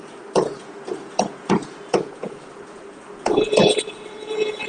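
Marker tip tapping and scratching on a writing board while drawing short strokes: a run of faint separate taps, then a quick cluster of taps with a thin squeak about three and a half seconds in.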